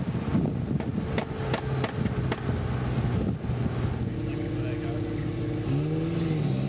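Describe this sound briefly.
Holden Gemini sedans driving close by in a convoy, their engines running and accelerating, pitch rising and falling through the gears over steady road noise.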